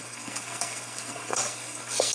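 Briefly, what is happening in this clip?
Metal fork and spoon clinking and scraping against a plate while eating.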